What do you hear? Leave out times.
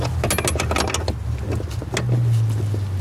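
Small metal clicks and taps of a 17 mm wrench working a nut in short strokes, tightening a fastener up snug.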